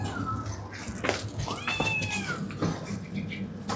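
A cat meowing twice: a short meow at the start and a longer, arching one about two seconds in, with a few light knocks between.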